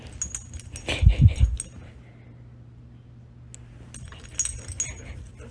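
Metal dog-collar tags jingling in two short spells as the golden retriever moves, with a low thud about one and a half seconds in.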